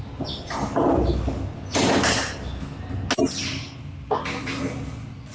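Clicks, knocks and rattles of a screwdriver working on a door knob's metal hardware, with two sharp clicks close together about three and a half seconds in.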